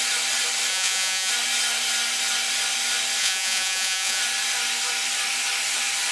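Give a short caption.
Electric angle grinder with a sanding disc running against a wooden knife handle.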